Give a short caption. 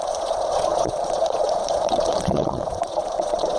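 Water gurgling and washing as a steady hiss, with many small sharp clicks and ticks scattered through it.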